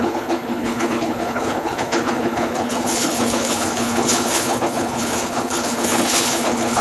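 A steady machine hum with a constant droning pitch, like a running household appliance or fan motor. A single short knock comes near the end.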